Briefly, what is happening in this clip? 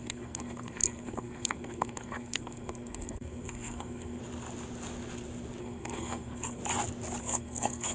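Close-miked eating of large character macarons: crisp shells crunching under the teeth in many sharp crackles, with chewing.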